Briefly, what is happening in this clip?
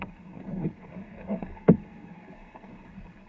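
Paddles of a 24-foot war canoe's crew dipping and pulling through the water in quick repeated strokes.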